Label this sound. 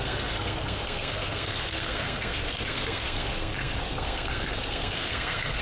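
frying oil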